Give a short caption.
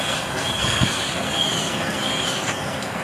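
Small birds chirping over and over in short, quick notes above a steady background hiss.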